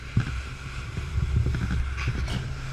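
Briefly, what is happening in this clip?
Motorboat running fast over open water: a steady engine drone under the rush of water and wind, with a couple of short thumps as the hull hits the chop.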